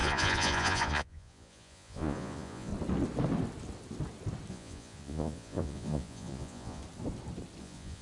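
For about a second, wind buffeting and anchor chain clattering through a sailboat's manual windlass as more chain is paid out. Then it cuts off abruptly, and thunder rumbles in repeated low swells with rain during a thunderstorm.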